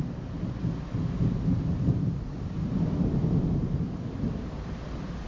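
Thunder rolling in a long low rumble that swells and fades.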